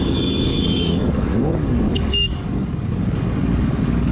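Vehicle horn sounding over the steady rumble of a moving scooter and wind on the microphone; the horn stops about a second in, then gives a short double toot about two seconds in.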